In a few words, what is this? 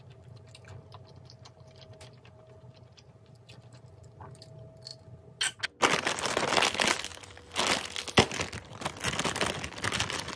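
snack bag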